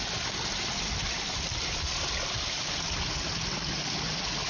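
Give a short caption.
Steady running water trickling.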